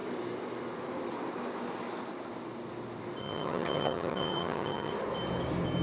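Class 171 diesel multiple unit moving along the platform, a steady running noise with an engine hum. From about two-thirds of the way through, a regular high beeping, roughly two or three beeps a second.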